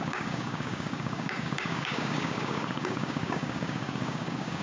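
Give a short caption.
Sea waves breaking and washing up a sandy beach, with wind on the microphone.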